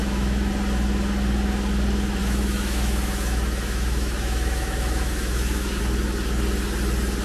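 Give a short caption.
Dry media blast cabinet in use on an aluminium cylinder head.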